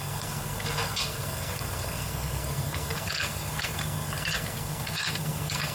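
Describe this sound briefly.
Irregular plastic clicks and taps from a Bruder CAT toy telehandler as its boom knobs are turned and its parts are moved by hand, with a few louder knocks, over a faint low hum.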